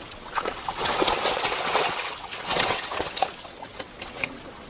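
Water splashing and sloshing in quick, irregular splashes, busiest in the first half.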